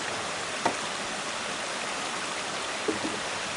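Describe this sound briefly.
Steady rushing noise like running water from a nearby stream.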